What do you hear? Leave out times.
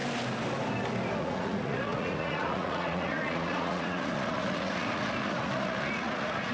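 A field of IMCA Hobby Stock race cars running at speed together on a dirt oval, their V8 engines making a loud, steady drone of several overlapping engine notes.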